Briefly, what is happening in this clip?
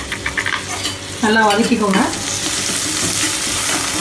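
Chopped shallots, dried red chillies and curry leaves frying in oil in an iron kadai, sizzling as they are sautéed and stirred with a ladle that scrapes and clicks against the pan a few times.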